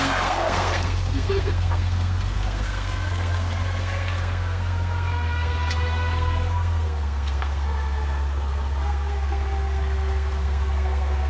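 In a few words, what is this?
car engine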